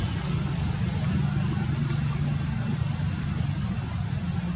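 Steady low engine rumble, with two faint short high chirps about a second in and near the end.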